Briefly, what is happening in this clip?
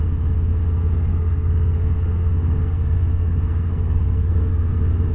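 Motorcycle engine running steadily, a constant low drone with no change in pitch.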